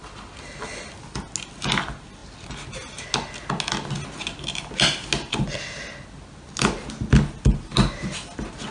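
Hands handling a cardboard box and pressing black adhesive tape into its inside corners and edges: scattered small clicks, taps and rustles of tape and card, with one sharper tap about four and a half seconds in.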